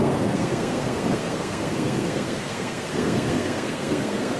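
Rolling thunder rumbling over steady rain, fading after a loud peak at the start and swelling again about three seconds in.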